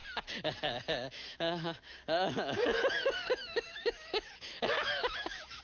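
Laughter: a voice laughing hard in quick repeated 'ha-ha' pulses, about four or five a second, in several runs with short breaks.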